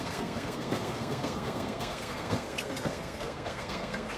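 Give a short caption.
Rovos Rail passenger coaches rolling slowly past, their steel wheels clicking over rail joints.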